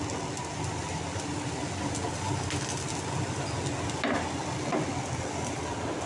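Dosa cooking on a pan over a gas stove: a low, steady kitchen background, with two sharp clicks a little after three and a half and four and a half seconds in, as of a utensil knocking against the pan or bowl.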